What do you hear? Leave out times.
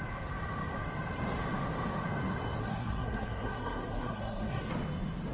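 Wind rumbling on the microphone of a moving bicycle, with a steady high whine of several tones held unchanged throughout.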